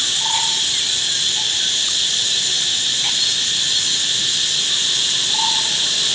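Steady, high-pitched drone of an insect chorus, with two brief faint calls, one about half a second in and one near the end.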